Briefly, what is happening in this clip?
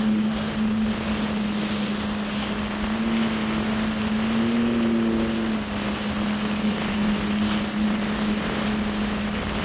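Jet ski engine running steadily at cruising speed, with water rushing and spraying and wind buffeting the microphone.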